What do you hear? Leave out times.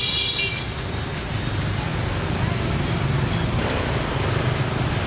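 Street traffic noise: motorbikes and cars running past in a steady rumble, with voices talking in the background and a few sharp clicks.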